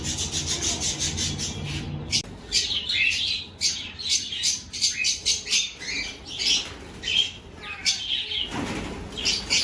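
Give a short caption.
Budgerigars chirping and chattering in an aviary.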